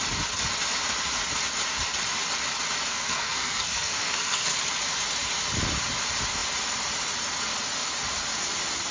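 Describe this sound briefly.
Compressed nitrogen blowing through stainless-steel CNG tubing, a loud steady hiss as the gas drives the hydro-test water out of the line.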